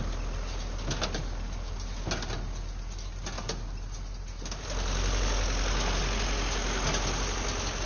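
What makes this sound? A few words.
tractor baler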